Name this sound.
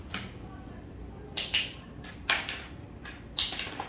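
pet carrier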